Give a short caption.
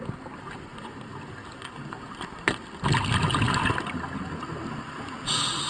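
Scuba diver breathing through a regulator, heard from inside the camera's underwater housing: a short hissing inhale.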